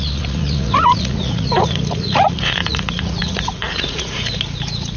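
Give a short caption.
Young puppies whimpering.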